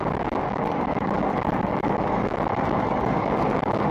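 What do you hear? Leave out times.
A car accelerating hard under full throttle, heard from inside.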